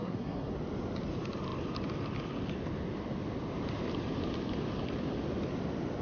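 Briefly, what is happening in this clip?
Wind buffeting the microphone over the steady rush of surf on an open beach.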